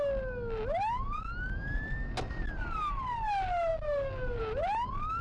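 Police car siren on a slow wail: the pitch falls to its lowest point about a second in, rises, falls again, and starts rising near the end. Road and engine noise from the pursuing patrol car runs underneath. One sharp click comes a little over two seconds in.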